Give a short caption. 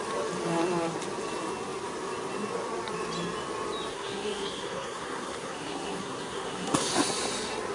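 Honey bee colony humming steadily in an opened hive, the bees busy on the top bars.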